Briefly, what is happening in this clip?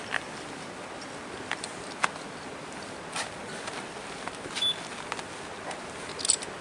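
Scottish Fold kittens playing: irregular light taps, scratches and patter of small paws scampering and pouncing on a quilted pad, with a few sharper clicks.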